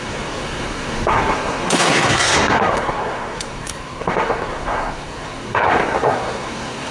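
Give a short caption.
Rifle shots: four sharp reports.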